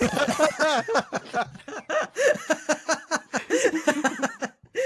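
Several men laughing hard together, overlapping fits of laughter with a brief pause near the end.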